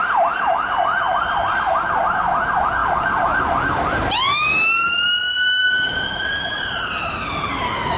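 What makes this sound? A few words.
emergency siren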